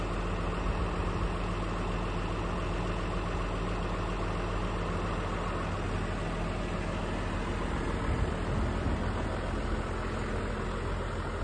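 New Holland tractor's diesel engine running steadily at low revs, an even low hum.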